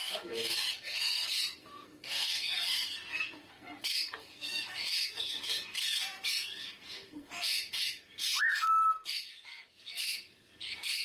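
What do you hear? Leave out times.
Baby African grey parrots squawking.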